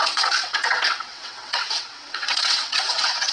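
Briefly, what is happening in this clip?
Irregular rustling with scattered clicks and knocks from a handheld phone being moved about, hair and clothing brushing over its microphone.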